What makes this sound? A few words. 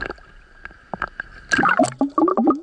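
underwater water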